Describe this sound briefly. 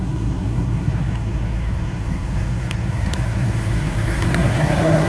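Electric RC model plane's E-flite Power 40 motor and 13x10 propeller whining as it passes.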